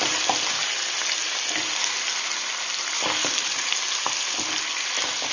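Marinated chicken pieces sizzling in hot oil as a wooden spatula slowly turns them over, with a few short scrapes and knocks of the spatula against the pan. The chicken is browned on one side and is being flipped to fry the other.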